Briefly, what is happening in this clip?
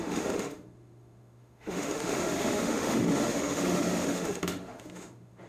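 Domestic sewing machine stitching a seam through a fabric waistband, running in two bursts.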